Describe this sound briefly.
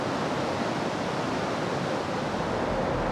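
Steady rushing of river rapids.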